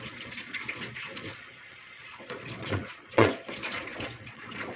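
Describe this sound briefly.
A few knife knocks on a wooden cutting board.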